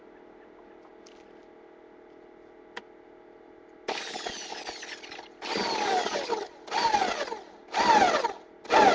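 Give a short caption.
Power drill run in short trigger pulls, the motor's whine falling in pitch within each pull.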